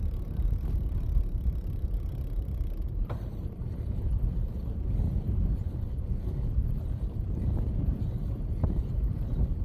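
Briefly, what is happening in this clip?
Steady low rumble of wind buffeting the microphone, with tyre noise, as a bicycle rides along an asphalt road.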